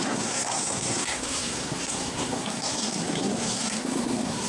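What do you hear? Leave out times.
A kitten purring steadily while it plays on carpet, with soft irregular scuffs and rustles from its paws and a small cloth toy.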